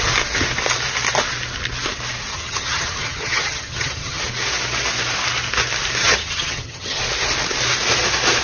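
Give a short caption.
Thin plastic bags crinkling and rustling as hands unwrap phones from them.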